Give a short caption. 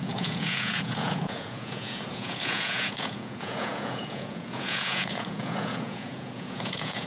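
Dry clay-soil chunks crushed and crumbled by hand, a gritty crunching with loose grit and small pieces falling into a terracotta pot.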